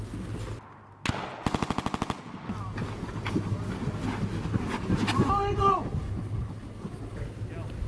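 A rapid burst of automatic gunfire from a rifle or machine gun, about a dozen evenly spaced shots in under a second, a little over half a second in. A loud shouted voice follows about two-thirds of the way through.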